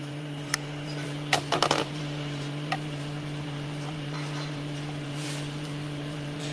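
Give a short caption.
A few metal clinks and knocks.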